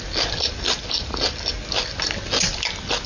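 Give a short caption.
Close-miked eating sounds: crunching bites and wet chewing of crispy fried food (fried duck, fried tempe and tofu with rice), many short crackles one after another.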